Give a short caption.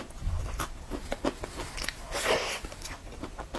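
Close-up eating sounds: biting into and chewing a cream-filled choux puff, with short crackles from the pastry shell and wet mouth sounds.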